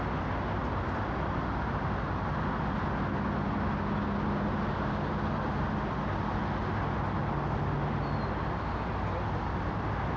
Jasper Hwy, Hardeeville, SC, USA - South Carolina Welcome Center Parking Lot
A recording taken in the parking lot of the South Carolina welcome center/rest stop. The recorder was positioned so that the highway was to the left of the recorder. Some minor processing was done in post.
[Tascam Dr-100mkiii, on-board uni mics]